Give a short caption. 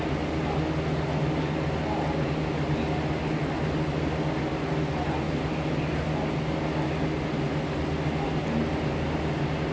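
Electric fan running steadily, a constant hum with an even hiss of air.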